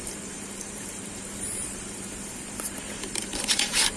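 Clear soda poured from a plastic bottle into a glass of whisky, a faint steady fizzing pour. A single sharp click near the end.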